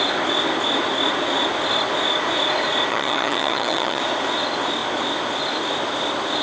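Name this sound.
cricket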